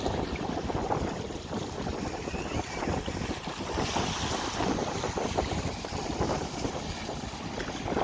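Wind buffeting the microphone over the wash of small waves running up a shallow sandy beach.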